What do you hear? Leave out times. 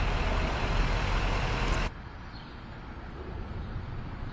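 Steady rumble of road traffic, heaviest in the low end.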